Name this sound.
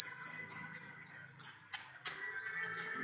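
pips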